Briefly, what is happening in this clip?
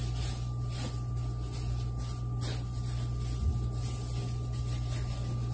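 Gloved hands rubbing oil and seasoning into raw ribeye steaks: soft, hissy rubbing strokes at an irregular pace, over a steady low hum and a faint steady high tone.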